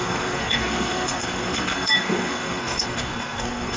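Metal chopsticks and spoons clicking and clinking against ceramic bowls during eating, a dozen or so light, irregular taps, the loudest about two seconds in ringing briefly.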